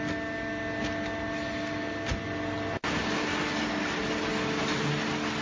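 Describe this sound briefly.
Fully automatic horizontal hydraulic cardboard baler running: a steady mechanical hum and whine from its hydraulic drive, made of several steady tones that change pitch a few times.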